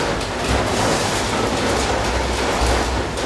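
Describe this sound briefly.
Automated chequebook production line running: a dense, steady mechanical clatter with a low hum underneath.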